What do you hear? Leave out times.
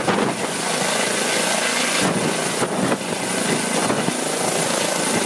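Eurocopter EC135 police helicopter lifting off and hovering low overhead: continuous rotor and turbine noise with a steady high whine, and rotor downwash buffeting the microphone.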